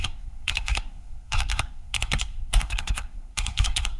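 Typing on a Cherry G80 5000 mechanical keyboard with first-generation Cherry MX Brown tactile switches, keys pressed in quick clusters of two or three strokes, a little under one cluster a second. The sound is called very "Hi-Fi".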